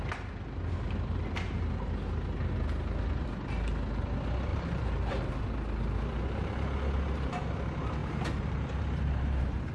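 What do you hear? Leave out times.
City street traffic noise in stretches that change abruptly.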